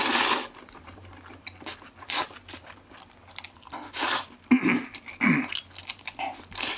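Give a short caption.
A person eating Sichuan-style black-bean-sauce noodles (jjajang).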